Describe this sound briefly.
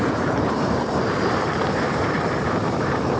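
Motorized bicycle's engine running steadily under way, with wind noise on the microphone.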